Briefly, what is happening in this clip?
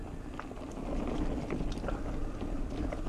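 Mountain bike riding along dirt singletrack: tyres rolling over dirt and leaf litter.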